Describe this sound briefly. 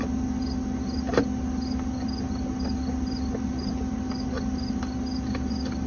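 Crickets chirping in a steady pulsing rhythm over a constant low hum, with a few scattered metal clinks of a hand wrench on an aluminium cylinder head.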